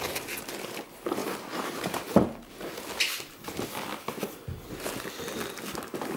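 Handling noises from an infant car seat: rustling with scattered clicks and knocks from its harness buckle and plastic fittings, the sharpest knock a little over two seconds in.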